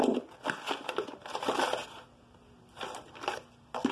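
Small items being handled and shifted around in a desk drawer: a quick run of light clicks, knocks and rustling that eases off about two seconds in, with a few more knocks a second later.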